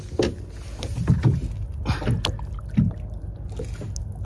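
Irregular water splashes and sloshing as a speckled trout is held in the water by hand beside a boat for release.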